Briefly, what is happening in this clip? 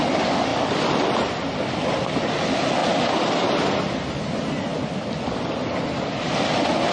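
Sea surf.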